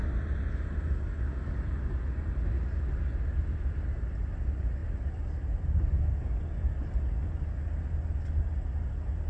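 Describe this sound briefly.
A steady low outdoor rumble.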